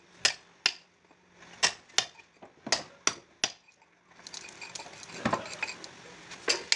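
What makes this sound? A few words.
hammer and chisel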